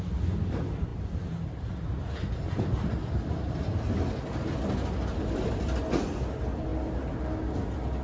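A freight train of lumber-loaded centerbeam flatcars rolls past with a steady low rumble of wheels on rail. A New York & Atlantic diesel locomotive goes by with its engine running, and there is a sharp clank about five and a half seconds in.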